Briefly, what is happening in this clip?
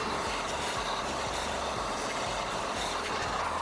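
Shop vacuum sucking up cast-iron chips beside a Bridgeport milling machine whose spindle is running.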